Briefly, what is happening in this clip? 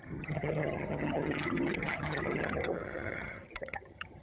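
Scuba diver breathing through a regulator underwater.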